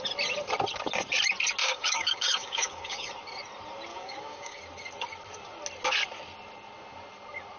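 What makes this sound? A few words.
tearing bread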